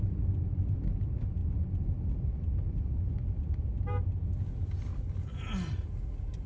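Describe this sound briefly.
Car driving in town traffic, heard from inside the cabin: a steady low road and engine rumble.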